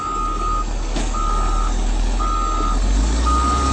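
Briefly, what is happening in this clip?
Caterpillar 120-series motor grader working a gravel road: its diesel engine runs under load and the blade scrapes gravel and stones.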